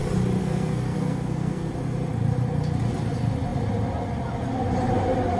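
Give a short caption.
Steady low hum of road traffic.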